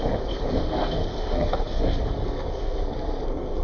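Dogs running about on grass, their paws padding on the turf in light, irregular patters over a steady low rumble.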